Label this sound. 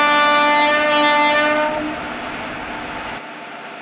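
train horn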